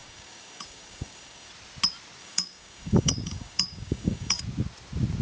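Wind buffets the microphone with an uneven low rumble from about two and a half seconds in. Over it come about seven short, sharp, high chinking bird calls at irregular intervals.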